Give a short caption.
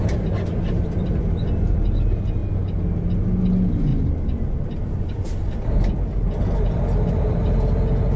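Peterbilt semi truck's diesel engine running steadily under way, with road and cab noise, heard from inside the cab. A few sharp clicks are scattered through it.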